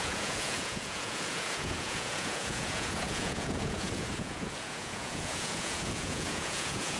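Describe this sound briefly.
Loud wind buffeting the microphone over the rush and splash of water along a J80 sailboat's hull as it sails fast through choppy water.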